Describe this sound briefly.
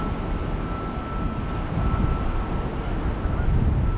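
Wind buffeting the microphone of a camera carried outdoors while walking, a steady rumble throughout, with a thin steady high-pitched tone running under it.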